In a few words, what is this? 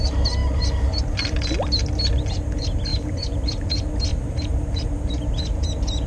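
duckling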